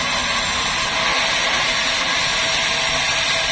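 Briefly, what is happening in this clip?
Sawmill band saw running steadily as its blade cuts through large red meranti timber: a continuous, hissing machine noise.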